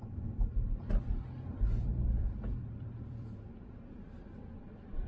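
Car moving slowly, heard from inside the cabin: a low engine and road rumble that swells a few times, with a couple of faint clicks, and is loudest for about a second near the end.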